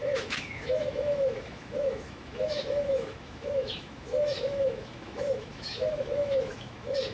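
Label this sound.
dove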